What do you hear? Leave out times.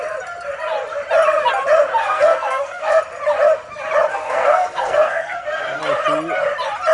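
A pack of four-month-old puppies giving voice on a rabbit's trail: yelping and baying over one another without a break as they run the rabbit.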